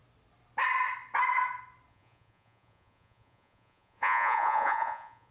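A poodle barking: two quick barks a little after half a second in, then a longer, drawn-out bark near the end.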